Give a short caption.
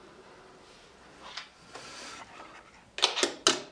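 Fingerboard clacking against a hard desk and ramp: a quick run of sharp clicks and knocks, a quieter stretch.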